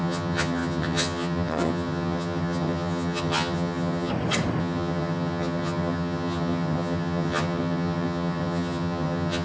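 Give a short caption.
Irregular sharp clicks and taps from a precision screwdriver working screws and small parts on a laptop's motherboard, over a steady faint hiss.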